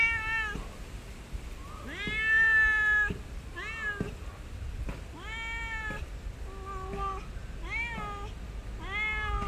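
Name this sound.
cat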